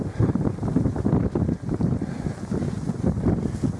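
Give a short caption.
Strong wind buffeting the camera microphone.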